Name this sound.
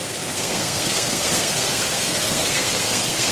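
rain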